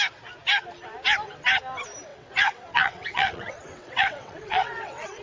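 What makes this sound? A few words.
dog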